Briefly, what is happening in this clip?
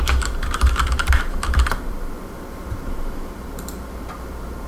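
Typing on a computer keyboard.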